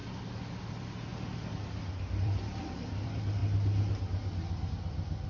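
Low engine hum, steady, swelling louder twice around the middle.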